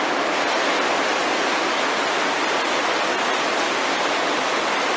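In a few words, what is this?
rain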